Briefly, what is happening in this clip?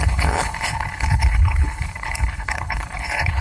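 Wind buffeting the microphone in an uneven, gusty rumble.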